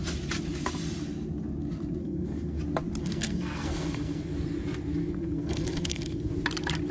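A steady low rumble, with scattered light clicks and scrapes as foam takeaway boxes are handled. A box lid is pressed shut near the end.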